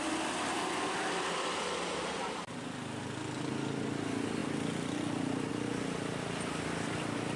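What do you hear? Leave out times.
Diesel truck engines pulling slowly across at close range, with tyre and road noise.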